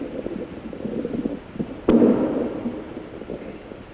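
One sharp thump about two seconds in, ringing out briefly in a large reverberant church, over a low background of shuffling and rustling.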